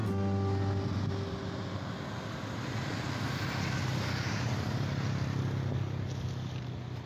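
Motorcycles passing on a road: engine and tyre noise swells about three and a half to four and a half seconds in, then fades away.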